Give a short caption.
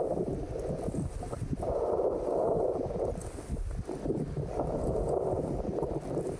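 Muffled underwater rumble of river water, sand and gravel being churned as a hand digs and fans sediment on the riverbed toward a sifting screen. It swells and eases in several surges.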